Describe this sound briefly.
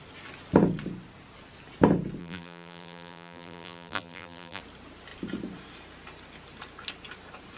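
A man chewing crispy bacon.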